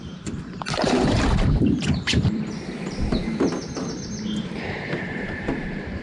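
A splash about half a second in as a smallmouth bass is dropped back into the water beside an aluminium boat, followed by a few sharp knocks. After that, songbirds chirp and sing from the riverbank.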